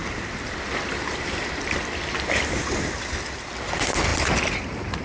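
Wind noise and choppy water lapping at the moored boats, a steady rushing hiss, with a quick cluster of sharp knocks about four seconds in.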